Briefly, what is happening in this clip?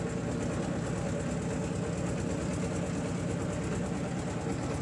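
Engine of a wooden river boat running steadily under way: a loud, even drone with a fast, regular beat.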